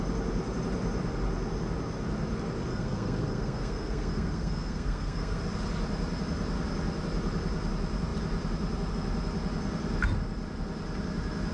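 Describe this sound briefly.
Steady low rumble of a repair-shop garage, broken by scattered small clicks and knocks.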